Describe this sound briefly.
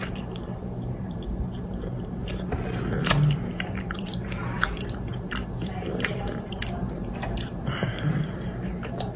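Close, quiet mouth sounds of someone chewing a soft, chewy Sweet Tarts candy rope: many small wet clicks and smacks.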